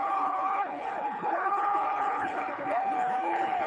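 Several men's voices chanting in long held notes, rising and falling, over the noise of a large crowd at a snake boat race.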